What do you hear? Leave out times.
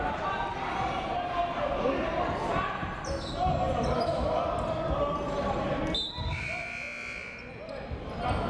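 Voices and shouting echo through a school gym after a charging foul is called, with a basketball bouncing on the hardwood floor.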